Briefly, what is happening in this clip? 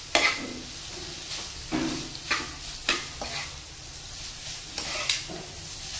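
Instant noodles and sliced vegetables sizzling in a non-stick kadhai on a raised flame.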